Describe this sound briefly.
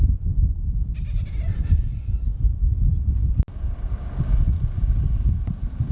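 A flock of vultures squabbling over a carcass, giving harsh calls off and on.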